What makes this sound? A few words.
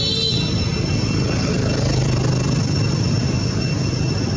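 ambient noise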